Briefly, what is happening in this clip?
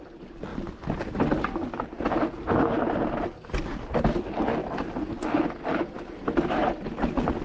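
Mountain bike ridden over a rough trail: wind buffeting the microphone, with a constant clatter of knocks and rattles from the bike and tyres over stones.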